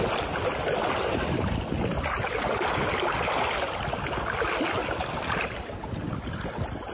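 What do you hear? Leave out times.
Small sea waves washing and lapping against shoreline rocks, swelling and fading in irregular surges.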